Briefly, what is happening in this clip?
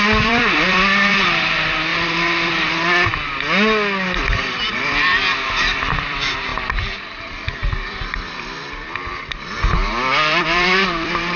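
KTM 65 two-stroke motocross engine revving hard and dropping off, over and over, as the rider works the throttle and gears.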